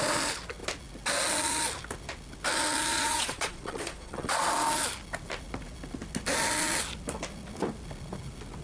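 Small cordless electric screwdriver running in short spurts, about five runs of half a second to a second each, undoing the screws of an active speaker cabinet, with light clicks between the runs.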